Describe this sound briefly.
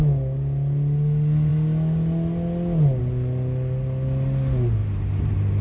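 Car engine and exhaust heard from inside the cabin under moderate acceleration.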